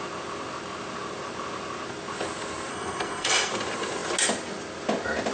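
Sony LaserDisc player's disc drawer mechanism, opened up for repair: a steady low hum, then two sharp plastic clacks about a second apart as the tray moves, followed by brief rattling near the end.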